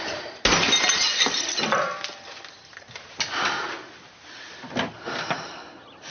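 Glass smashing: a sudden loud crash under a second in, with shards clattering and tinkling for about a second after it. A few quieter knocks follow.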